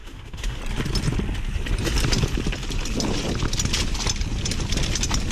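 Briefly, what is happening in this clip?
Nukeproof mountain bike riding down a dry, rocky dirt trail: tyres crunching over dirt and stones and the bike clattering with quick knocks over the bumps, under a steady low rumble.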